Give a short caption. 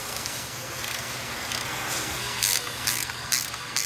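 Ratchet of a torque wrench clicking as it turns bolts into an aluminium transfer case housing, set to 21 foot-pounds.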